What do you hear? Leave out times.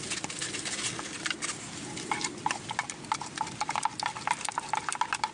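A wooden stick stirring tomato sauce in a stainless steel cup, rapid clicking and scraping against the metal.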